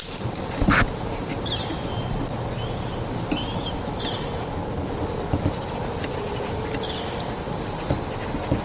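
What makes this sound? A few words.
bird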